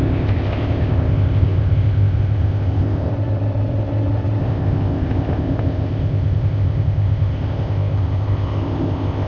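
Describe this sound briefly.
602 Sportsman dirt-track race car's GM 602 crate small-block V8 at racing speed, heard from inside the cockpit. The engine note is loud and continuous, its pitch rising and falling as the car goes on and off the throttle through the turns.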